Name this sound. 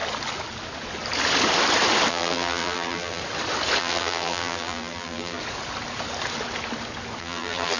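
waves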